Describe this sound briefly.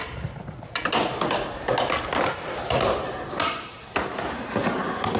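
Skateboard wheels rolling on concrete with scattered clicks.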